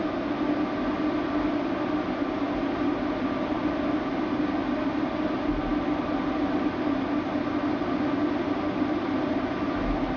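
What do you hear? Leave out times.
A steady machinery drone with a strong low hum and several fixed tones.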